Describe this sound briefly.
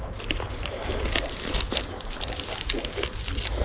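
Close-up crunching and chewing of a crumbly Nature Valley granola bar, with irregular crackles throughout.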